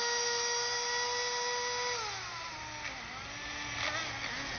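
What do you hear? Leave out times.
Kyosho Nitro Blizzard RC snowcat's .11 nitro engine running at high revs.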